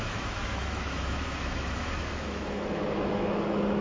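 Off-road vehicle's engine running as it drives up a rocky dirt trail, the engine note strengthening and getting a little louder about two and a half seconds in.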